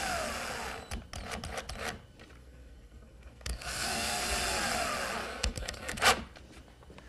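Power drill-driver driving two bronze screws into a small wooden block, one after the other. The motor's pitch rises then falls on each screw, and a few light clicks follow each run.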